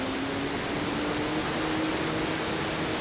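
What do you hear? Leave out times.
Motor and propeller of a 64-inch Extreme Flight MXS RC aerobatic plane heard from a camera mounted on the airframe, under heavy rushing airflow noise. The propeller's hum rises and falls in pitch with the throttle.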